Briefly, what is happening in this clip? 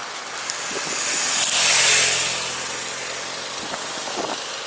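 Car driving along a road, a steady run of engine and tyre noise.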